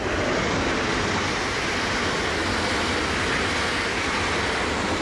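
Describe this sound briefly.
A Siemens Desiro ML electric multiple unit (class 460) passing at speed, with the rush of its wheels on the rails.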